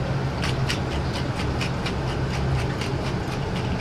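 A pepper shaker shaken rapidly to season food, giving short rattling ticks about four times a second that start about half a second in. A steady low kitchen hum runs underneath.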